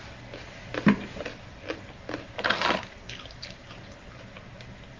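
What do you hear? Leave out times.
Close-miked eating of extra-crispy fried lemon pepper chicken wings.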